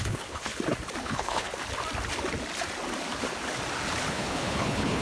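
Surf washing up a sandy beach, foam rushing over the sand, with wind rumbling on the microphone. Short crackles come in the first half, then a steadier, slightly louder rush of water builds.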